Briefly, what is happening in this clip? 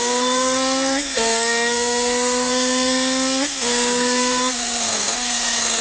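Kreidler 50cc two-stroke racing engine at high revs. Its pitch climbs through each gear, breaks briefly at several quick gear changes, and falls off as the bike slows for corners. Wind rushes over the onboard microphone.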